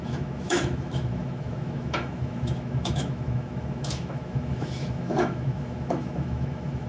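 Scattered clicks and knocks of hands handling the wire-spool compartment of a wire-feed welder, with one sharper click about half a second in, over a steady low hum.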